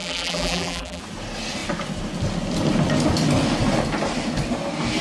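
Plastic wheels of a baby's push-along walker toy rolling over a hardwood floor, a steady rolling rattle that grows louder around the middle.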